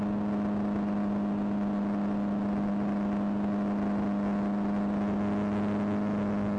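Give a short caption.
Aerobatic biplane's piston engine and propeller, heard from on board the aircraft: a loud, steady drone.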